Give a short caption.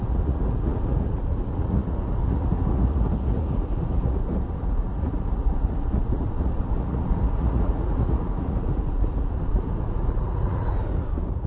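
Steady wind rush on the camera microphone from a sport motorcycle riding at road speed, with the engine and tyre noise underneath.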